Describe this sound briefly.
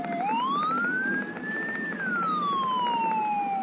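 Ambulance siren wailing, heard from inside the cab.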